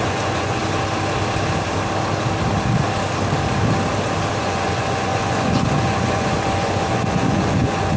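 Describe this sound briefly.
Tsugaru Railway Tsugaru 21 diesel railcar standing with its engine idling, a steady hum.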